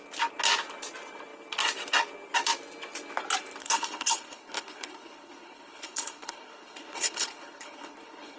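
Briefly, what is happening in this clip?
Irregular metallic clinks and knocks of steel parts and hand tools being handled and set down, in short clusters of sharp taps with pauses between.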